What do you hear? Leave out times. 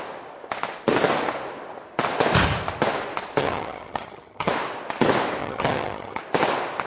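Aerial fireworks bursting overhead: a rapid, uneven string of sharp bangs, each trailing off in echo, with three deeper, heavier booms spread through.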